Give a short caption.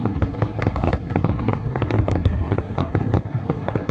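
Fireworks display.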